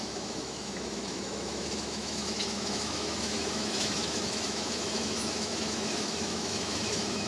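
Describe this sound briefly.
Jeep engine running and road and wind noise heard from on board the jeep as it drives.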